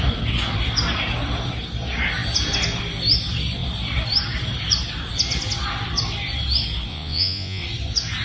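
A small bird chirping over and over in short, high, upward-flicking notes, about two a second, over a steady low rumble.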